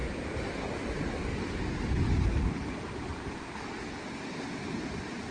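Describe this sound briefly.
Small sea waves washing up onto a sandy beach, a steady surf hiss, with wind buffeting the microphone.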